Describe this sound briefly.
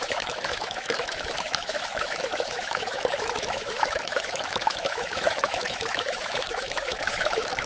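Steady trickling of running water, even and unbroken.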